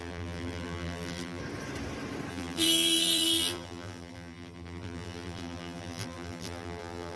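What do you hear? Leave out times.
Road traffic passing.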